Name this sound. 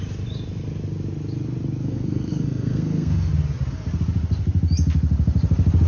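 motorcycle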